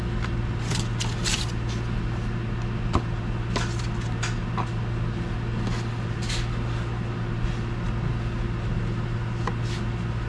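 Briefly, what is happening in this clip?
A cardboard watch box and its clear plastic case being handled and opened.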